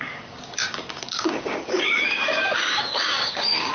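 Crisp cracking bites into a brittle stick of 29-year-old trading-card bubble gum, a few sharp cracks about a second in, followed by chewing and muffled laughter through a full mouth.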